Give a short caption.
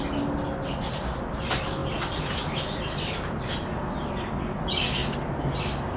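Power drill with a screwdriver bit driving screws into a microwave oven's plastic front-panel housing.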